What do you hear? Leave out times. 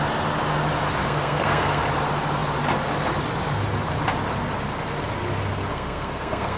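Street traffic around a car stopped in traffic, with a car engine running low and steady.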